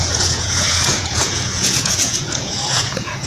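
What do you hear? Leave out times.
Dogs playing on grass: soft scuffling and patter of paws.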